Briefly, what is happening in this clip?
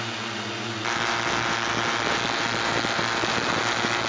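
Tarot T960 hexacopter's six electric motors and propellers hovering with a steady, multi-toned hum.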